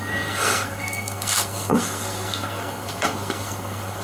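A few light clicks and soft rustles of small objects being handled, over a faint steady low hum.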